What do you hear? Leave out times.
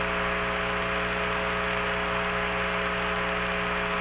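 Steady electrical hum with hiss, made of several constant tones that never change.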